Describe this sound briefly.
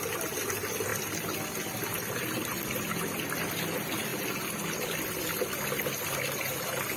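Water trickling steadily from the spouts of stone cascade fountains, pouring from one stone bowl into the next.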